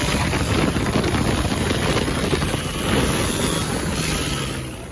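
Vehicle on the move: engine and road noise with wind buffeting the microphone, easing off a little near the end.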